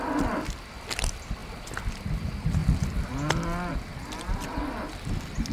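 Cattle mooing: a short call at the start and a longer, bending call about two to four seconds in, over a steady hiss with scattered sharp ticks.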